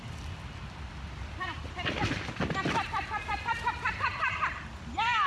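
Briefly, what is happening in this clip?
A person's voice, heard from some distance, calling short cues and encouragement to a dog working an agility course.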